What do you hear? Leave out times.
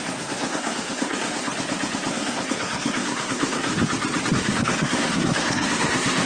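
Yamaha Maxam 250 scooter's single-cylinder four-stroke engine idling steadily through its exhaust.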